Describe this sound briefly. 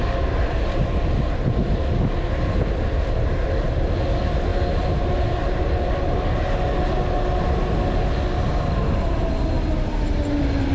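Mountain bike coasting fast downhill on tarmac.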